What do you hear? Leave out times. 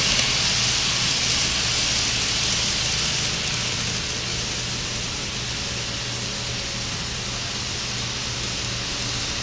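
KATO E531 N-scale model train running round its track: a high hiss of wheels and motor that fades as it moves away, stays low for a while.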